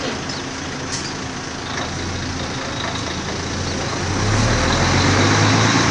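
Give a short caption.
Street traffic: a motor vehicle's engine running.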